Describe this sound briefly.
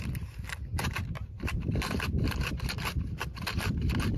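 A clear plastic hook box handled and tilted in the fingers, loose metal fishing hooks rattling and clicking against the plastic in quick, dense clicks.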